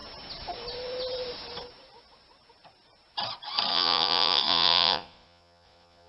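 Hens clucking, one giving a short drawn-out call, and then, about three and a half seconds in, a cordless drill runs for about two seconds and stops abruptly.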